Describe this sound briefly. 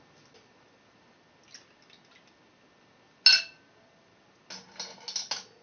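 Small steel bolts handled with metal tongs, dipped in water and dropped into a glass dish of WD-40: scattered small clinks and drips.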